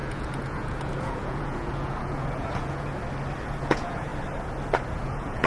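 City street ambience: a steady low hum and background noise, with three sharp clicks in the second half.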